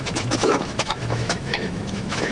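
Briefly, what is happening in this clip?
Socket ratchet clicking in quick runs as it backs out the bolts of an LS 5.3 L V8's front timing cover, with a few short squeaks.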